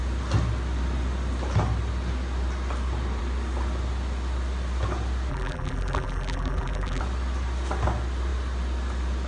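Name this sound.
spoon and pot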